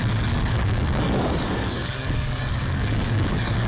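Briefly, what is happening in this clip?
A small drone's motors and propellers buzzing loudly and steadily, picked up by the drone's own onboard camera microphone, with the pitch wavering up and down as it manoeuvres.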